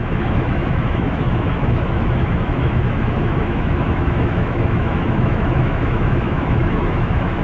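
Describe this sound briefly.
Steady low drone of a stopped Amtrak Superliner passenger train, its diesel locomotives idling.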